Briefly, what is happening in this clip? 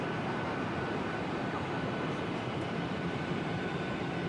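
Cabin noise inside a Ryanair Boeing 737-800 in flight.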